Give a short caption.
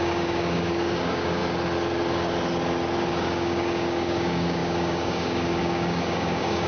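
Piper PA-28-161 Warrior's four-cylinder Lycoming O-320 engine and propeller running steadily at takeoff power through lift-off and the climb-out, heard inside the cabin.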